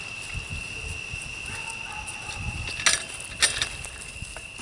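Metal game cart wheeled and turned on grass, with two sharp clicks of its frame about three seconds in, over a steady high-pitched whine.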